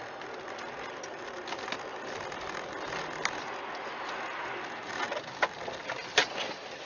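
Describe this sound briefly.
Steady road and wind noise inside a car driving through a truck's snow spray on a snowy highway.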